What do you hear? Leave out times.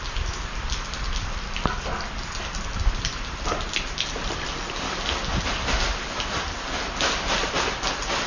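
Steady monsoon rain falling, with many individual drops tapping close by and no thunder. A few low thumps stand out.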